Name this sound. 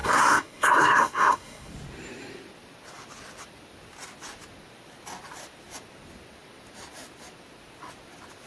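sneeze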